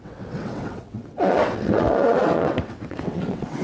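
Motorcycle seat being lifted and slid off the frame of a Victory Cross Country Tour: a rough scraping rustle for about a second and a half around the middle, with fainter handling noise before it.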